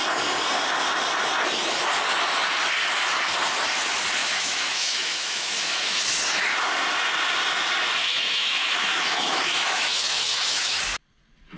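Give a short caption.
Pressure-pot sandblaster nozzle blasting: a loud, steady hiss of compressed air and sand that wavers a little.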